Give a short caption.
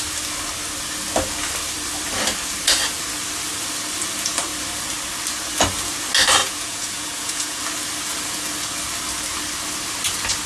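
Cooked rice being spooned into a pan of spiced onions: scattered light clicks and knocks of the utensil against the pans.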